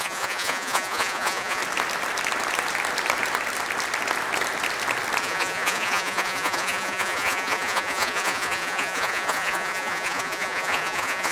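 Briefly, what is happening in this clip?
The last sung chord.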